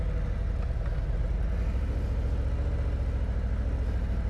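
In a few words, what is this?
motorcycle engine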